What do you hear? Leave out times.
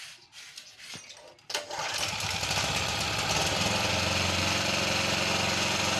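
A few knocks and clicks.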